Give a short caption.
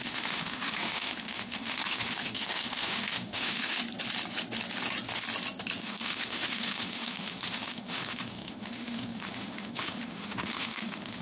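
Aluminium foil crinkling and crackling continuously in irregular bursts as hands crumple, wrap and squeeze it into a ball around a wire armature.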